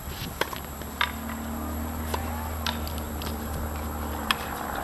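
Tennis balls struck by racquets: sharp pops about every half second to second, over a low steady hum.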